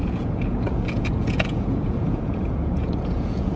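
Steady low hum of a car idling, heard from inside the cabin, with a few light clicks and rustles about a half to one and a half seconds in.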